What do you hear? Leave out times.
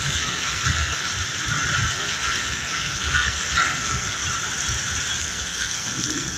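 Heavy rain falling, a steady hiss, with a low irregular rumble underneath.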